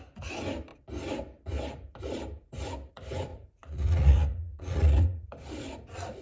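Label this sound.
glass scraper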